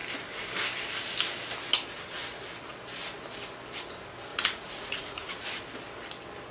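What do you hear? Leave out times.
Close-miked chewing of a mouthful of burger, with scattered small wet mouth clicks and smacks.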